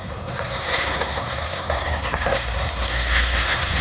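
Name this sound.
frying egg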